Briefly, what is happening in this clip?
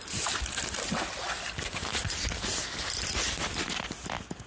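A hooked trout splashing at the water's surface in irregular bursts, mixed with sharp knocks and clicks close by.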